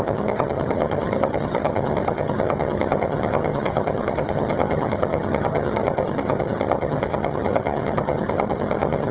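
Old multi-cylinder vertical marine diesel engine running steadily, with a fast, even knocking beat from its working cylinders and exposed valve gear.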